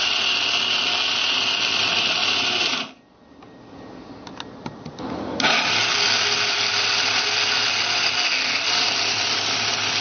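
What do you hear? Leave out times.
Homemade mini fan's two small DC motors driving plastic gears and a propeller, running with a steady high-pitched mechanical whir.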